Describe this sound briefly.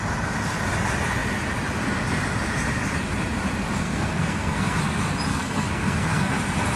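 Freight cars of a passing CN freight train rolling by: a steady rumble of steel wheels on rail.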